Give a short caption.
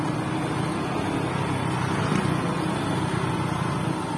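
Small motorcycle engine running steadily at low road speed over a rough dirt track, heard from on the moving bike.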